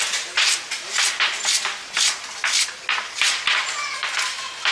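Green onion leaves being sliced against a curved boti blade: a steady run of crisp cutting strokes, about two to three a second, with two sharper clicks about three and a half seconds in.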